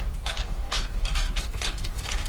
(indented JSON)
{
  "title": "Delimara, Marsaxlokk, Malta - pier, rigs ringing",
  "date": "2017-04-05 11:15:00",
  "description": "rig of a small boat ringing in the wind\n(SD702, DPA4060)",
  "latitude": "35.83",
  "longitude": "14.55",
  "timezone": "Europe/Malta"
}